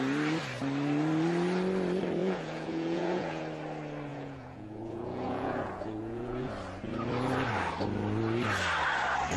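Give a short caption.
Motorcycle-engined go-kart engines revving hard, the pitch rising and falling again and again, with tyres squealing as the karts slide and spin.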